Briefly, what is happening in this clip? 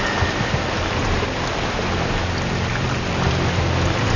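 Forest ambience: a steady, even hiss like rain or running water.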